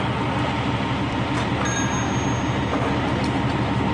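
Fire engine's diesel engine running steadily with a low rumble under a wash of noise at the fire scene; a short high ding sounds about two seconds in.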